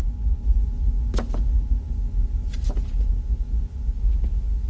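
Film soundtrack ambience: a steady low rumble with a faint steady tone over it, broken by a handful of short sharp clicks, two of them close together about one and a half seconds in.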